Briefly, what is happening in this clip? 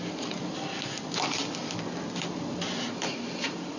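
Hands pressing and smoothing a paper pocket onto a journal page: faint, scattered paper rustles and light taps over a faint low hum.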